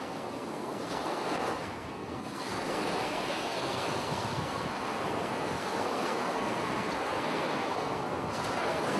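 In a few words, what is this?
sea waves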